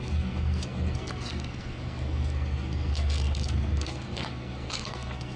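Scattered light clicks, taps and short rustles as stems and leaves of handmade plastic-bag hibiscus flowers are handled and gathered together, over a low steady hum.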